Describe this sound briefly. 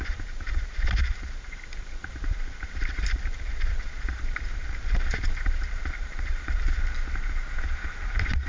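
Mountain bike running fast downhill on a rough dirt trail: steady tyre and wind rumble on the microphone.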